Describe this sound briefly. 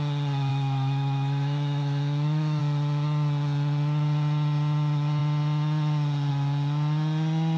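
Two-stroke chainsaw cutting a log at full throttle, its pitch wavering under load.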